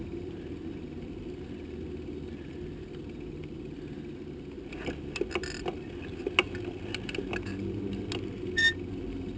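Bicycle rolling along an asphalt road: a steady low rumble of tyres and wind, with a run of sharp clicks and rattles from the bike in the second half and a brief high squeak near the end.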